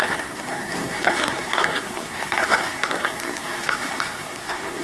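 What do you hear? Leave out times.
Knitting needles clicking as stitches are worked: a dozen or so light, irregular ticks.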